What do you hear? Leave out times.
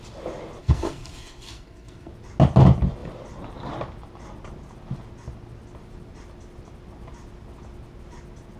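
Hands working on a foam model-plane wing: scattered knocks, clicks and scratching as tools and parts are handled and set down on a cutting mat.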